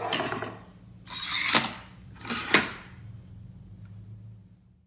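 Fly reel's click-check ratchet buzzing in three short runs as the spool is spun, over a low steady hum.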